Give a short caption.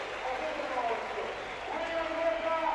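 Large stadium crowd applauding and cheering, with voices shouting or chanting among the clapping.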